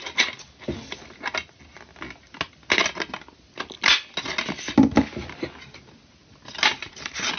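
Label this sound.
plastic wrap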